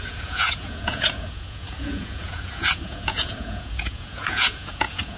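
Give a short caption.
Pokémon trading cards slid one by one off the front of a pack's stack and onto the back, making faint papery swishes and flicks, about eight at uneven intervals.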